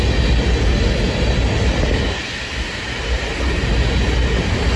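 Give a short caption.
Freight train of open-top hopper cars (a rock train) rolling past.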